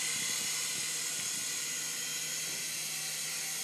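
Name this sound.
RC helicopter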